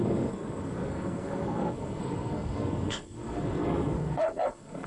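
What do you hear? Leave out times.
Short, sharp animal calls over a steady background noise.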